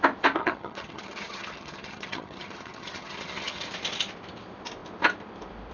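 Wooden shelf board and dowel legs knocking and clattering as they are turned over and set down on a tile floor. A quick cluster of sharp knocks comes about half a second in, then a scraping rustle of the parts being handled, and one more sharp knock near the end.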